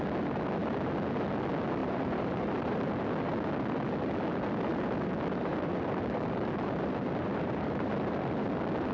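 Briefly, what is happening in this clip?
Steady, loud noise of a Mooney M20C single-engine light aircraft in cruise flight: the rush of air past the airframe and microphone blended with the engine's drone, unchanging throughout.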